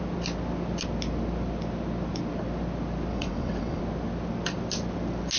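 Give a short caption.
Sharp plastic clicks and crackles as tweezers lift the protective film off an LED mask's plastic visor: a handful of separate, irregular clicks.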